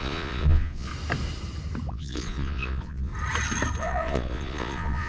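Water sloshing against a boat's hull over a steady low rumble, with one sharp thump about half a second in.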